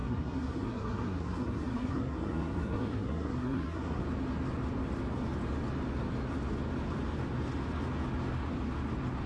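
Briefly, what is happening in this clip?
Engines of dirt Super Late Model race cars and the pace truck running steadily at pace-lap speed.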